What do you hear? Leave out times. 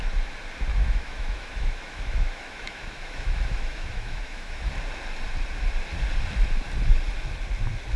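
River water rushing around an inflatable kayak, with wind rumbling on the microphone.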